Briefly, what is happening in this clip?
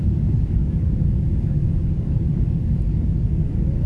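Steady low rumble of jet engines and airflow heard inside an airliner cabin over the wing, on final approach and coming down onto the runway.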